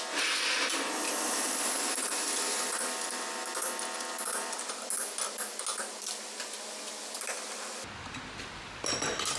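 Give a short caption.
Steel clanking and clinking as a lathe chuck is handled and swapped, with many sharp metal knocks.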